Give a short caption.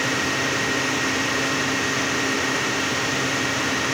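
SDMO generator set running steadily at rated speed, with a constant engine hum and a steady high whine over it.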